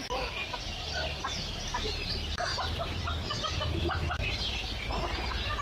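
Chickens clucking, with small birds chirping, as a faint background.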